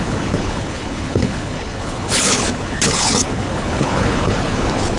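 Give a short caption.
Cardboard boxes of lamps being set down and opened by hand: scattered light knocks and clicks.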